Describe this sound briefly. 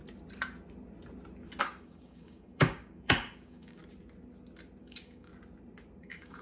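Eggs being cracked into a large metal pan of cornbread dressing.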